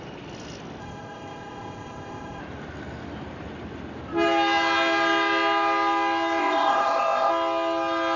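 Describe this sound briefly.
Horn of a GE C30-S7 diesel locomotive sounding three long, loud chord blasts as it approaches a grade crossing.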